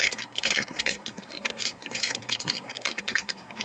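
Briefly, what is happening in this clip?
Clear plastic bag crinkling as it is handled.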